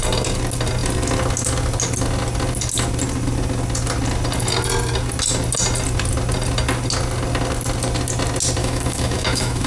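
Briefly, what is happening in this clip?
Water dripping from a leaking sink.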